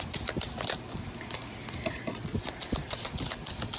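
A deck of oracle cards being shuffled by hand, cards slapping and clicking against each other. There is a quick run of clicks in the first second, then a few scattered clicks.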